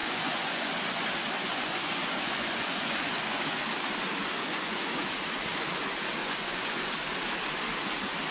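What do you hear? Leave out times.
Small waterfall with little water running, a steady, even splashing of falling water that does not change.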